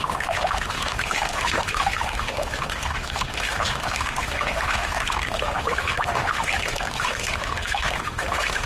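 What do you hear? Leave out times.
Small stream of water trickling over a mossy rock ledge into a shallow pool: a steady trickle with many small splashes.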